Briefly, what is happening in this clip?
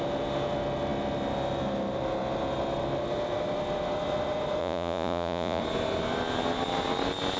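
Racing motorcycle engine running hard at high revs, its pitch swelling and easing in long sweeps several times, over steady wind rush.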